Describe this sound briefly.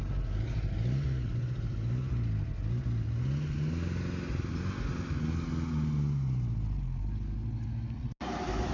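Car engines revving as cars pull away.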